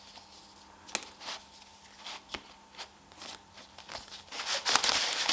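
Cellophane wrapping of a gasket set crinkling as it is handled and opened: scattered single crackles at first, then a denser run of crinkling over the last second or so.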